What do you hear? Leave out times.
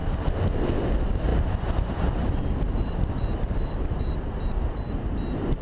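Wind buffeting the microphone in paraglider flight, with a variometer's short, high beeps repeating off and on, a sign that the glider is climbing in lift.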